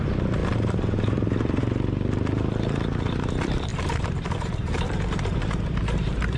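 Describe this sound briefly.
Motorcycle riding along a rough dirt road: a steady engine-and-wind rumble.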